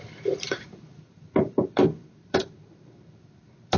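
A Texas Instruments BA II Plus calculator being fetched and set down on the desk: a soft rustle, then about five short, light clicks and taps as it is handled.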